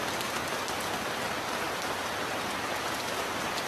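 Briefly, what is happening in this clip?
Heavy rain falling steadily: a dense, even hiss sprinkled with sharp ticks of individual drops.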